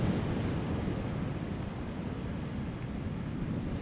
南田海岸親水公園, 達仁鄉 - Sound of the waves
Sound of the waves, Rolling stones
Zoom H2n MS+XY
Daren Township, 台26線